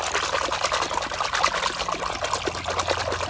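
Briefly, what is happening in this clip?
Scattered light clicks and knocks.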